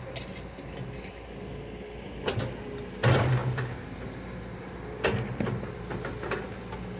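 Wheeled excavator's diesel engine running steadily while the bucket works soil, with a few short clanks and scrapes, the loudest about three seconds in.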